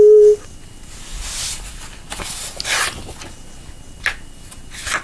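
A girl's held sung note ends about half a second in. Then there is soft rustling of paper as lyric pages are handled, with a few sharp clicks near the end.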